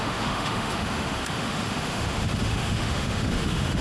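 Wind blowing across the camera microphone, a steady low rumbling hiss that turns gustier in the second half, with a faint click about one and a half seconds in.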